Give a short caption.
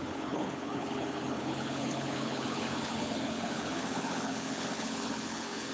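John Deere 948L skidder's diesel engine running steadily under load as it pulls a heavy disk harrow.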